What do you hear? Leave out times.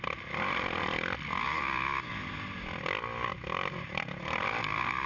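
Racing quad's engine revving hard, rising and falling over and over as the rider gets on and off the throttle, heard from on board, with frequent knocks and rattles from the machine bouncing over the rough dirt track.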